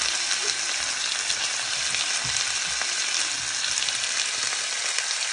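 Strips of beef, chicken and mushrooms sizzling in olive oil in a hot grill pan, a steady frying crackle, with a few soft knocks as a wooden spoon stirs them.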